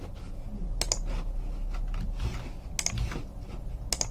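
Typing on a computer keyboard: scattered keystrokes, with louder double clicks about half a second in, about two and a half seconds in and near the end.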